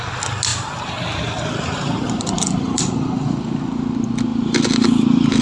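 A motor vehicle's engine running with a steady hum that grows louder over several seconds, with a few sharp clicks on top.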